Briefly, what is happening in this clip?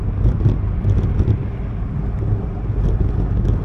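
Wind buffeting an action camera's microphone, with tyre and road rumble from a moving bicycle, growing louder as the speed rises, with light scattered rattles and ticks.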